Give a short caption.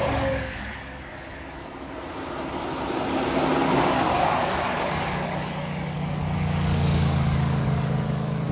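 A convoy of heavy trucks drives past one after another, the engine and tyre sound growing louder as each approaches and dropping in pitch as it goes by, about four passes in all.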